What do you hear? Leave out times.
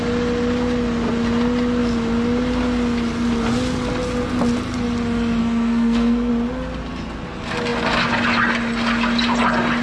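Liebherr A913 Compact excavator's diesel engine and hydraulics running with a steady droning hum that wavers slightly in pitch as the Steelwrist grading beam is worked.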